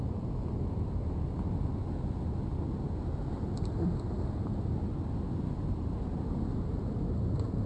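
Steady low rumble of water rushing through a canal spillway, with a few faint clicks partway through.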